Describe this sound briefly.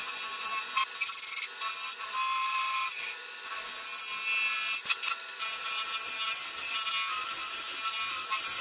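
Wood lathe spinning a snakewood bowl while a hand-held turning tool cuts into it, scraping with many small ticks.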